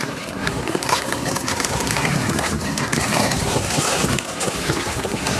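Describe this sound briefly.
Wind buffeting the microphone over choppy water slapping a small wooden fishing boat, with scattered knocks and rustling as a net full of fish is hauled in over the gunwale.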